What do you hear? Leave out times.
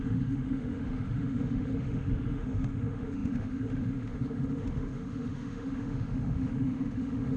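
Miniature backyard railroad train running along its track: a steady low rumble of wheels on rail, with a constant mechanical hum from the locomotive.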